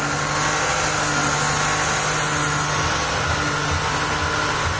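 BMW E34 5 Series engine held at steady revs during a burnout, its rear tyres spinning on the tarmac and giving a continuous hiss over the engine note.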